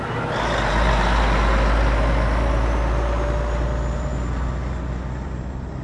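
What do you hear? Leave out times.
Heavy truck engine running.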